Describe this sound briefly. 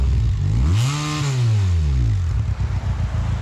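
Benelli TRK 502X's parallel-twin engine idling steadily.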